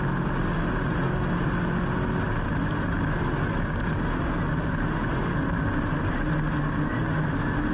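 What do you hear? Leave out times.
Steady motor-vehicle noise: engine and running noise throughout.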